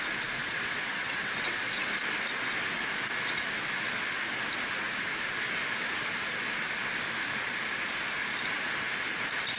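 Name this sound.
carabiners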